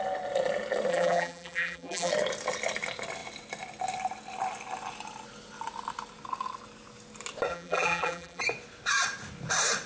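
Household kitchen sounds: water or liquid running, then dishes and cutlery clinking, with a few sharp knocks near the end.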